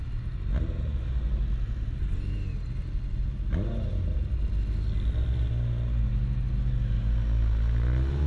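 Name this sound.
motorcycle engine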